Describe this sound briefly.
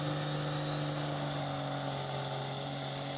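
Diesel pulling tractor's engine at full throttle, dragging a weight-transfer sled.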